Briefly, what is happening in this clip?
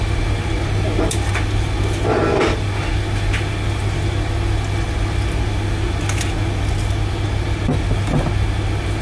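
A steady low hum with a few scattered knocks and clinks of kitchenware.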